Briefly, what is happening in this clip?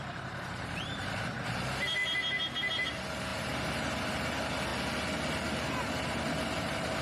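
Diesel tractor engine running under load as the tractor works through deep, sticky mud.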